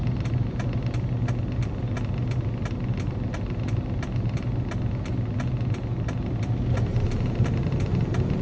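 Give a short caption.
Police patrol motorcycle engines idling steadily.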